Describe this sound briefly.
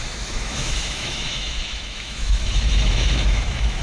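Wind buffeting an action camera's microphone over the hiss and spray of a wakeboard carving across the water behind a cable tow.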